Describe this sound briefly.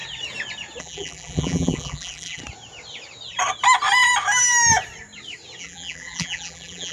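A flock of month-old chicks peeping continuously in short, high, falling chirps.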